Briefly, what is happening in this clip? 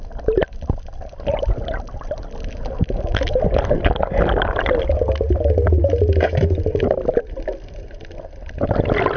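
Water rushing and sloshing around an action camera as it moves underwater and at the sea surface, with excited shouts and whoops from people on the boat.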